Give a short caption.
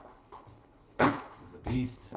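Foil trading-card packs being ripped open and crinkled by hand, with cards handled and set down on a table: an uneven run of sharp crackles, rustles and clicks.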